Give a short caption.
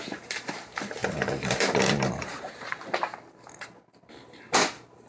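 Rustling and bumping handling noise as paper and the painting board are moved about.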